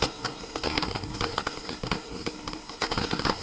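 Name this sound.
firework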